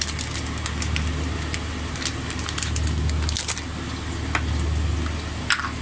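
Plastic-gloved hands pressing and turning schnitzel meat in dry breadcrumbs, giving irregular crackling, crunching and rustling, over a steady low hum.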